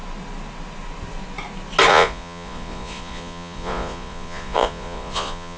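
Hands handling and unwrapping a small clear plastic cup from its thin foam packing sheet: a few short rustles and light taps, the loudest about two seconds in and two quicker ones near the end.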